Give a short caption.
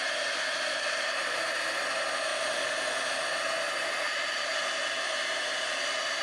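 Handheld heat gun running steadily, a constant blowing noise with no change in speed.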